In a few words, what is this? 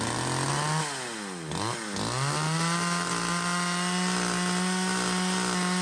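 chainsaw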